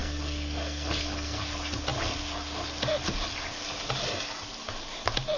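Wooden spoon stirring and scraping thick semolina halva in a stainless steel pot as it cooks down and absorbs the milk, with soft sizzling and a few light knocks of the spoon against the pot. A steady low hum stops about three and a half seconds in.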